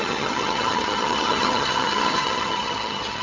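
A steady mechanical hum with a faint whine running through it, easing off slightly toward the end.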